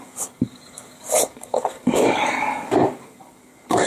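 White plastic stamp pad case being closed and set aside: a few short, separate clicks and knocks, the loudest about three seconds in, with a brief soft rustle a little after two seconds.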